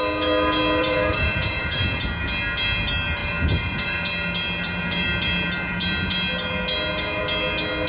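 Coaster commuter train's air horn sounding a held chord, once at the start and again from about two-thirds of the way through. A grade-crossing bell keeps ringing with rapid, even strokes, over the rumble of the train on the track.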